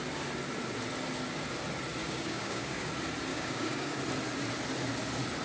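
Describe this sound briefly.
Märklin H0 model trains running on the layout: a steady mechanical hum of small electric motors with wheels rolling on metal track.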